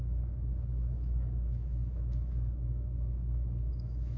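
A steady low rumble or hum with a few faint crunches as a cat chews dry kibble.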